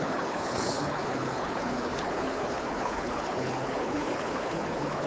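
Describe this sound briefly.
Steady rush of a river riffle, fast shallow water running over rocks.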